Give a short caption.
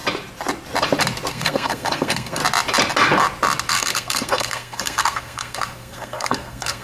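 A snowblower's rubber track and cog being worked into place by hand: irregular knocks, clicks and scraping and rubbing, over a faint steady low hum.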